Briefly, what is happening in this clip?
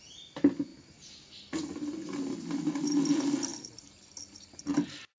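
Water sloshing and splashing in a plastic basin as a Doberman puppy is washed by hand.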